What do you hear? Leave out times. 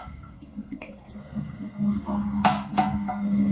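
Light clicks and scrapes of steel tongs on a frying pan as a fried papad is lifted out of the oil, a few separate taps over a low steady hum.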